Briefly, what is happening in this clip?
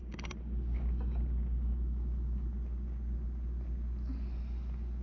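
Kitchen background noise: a steady low rumble.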